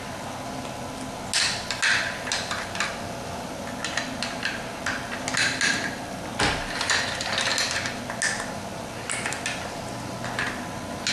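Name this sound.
LEGO bricks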